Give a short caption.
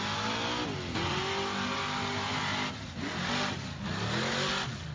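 Lifted mud-bog truck on oversized mud tyres being revved hard through deep mud, the engine's pitch climbing and falling again and again, with bursts of noise among the revs.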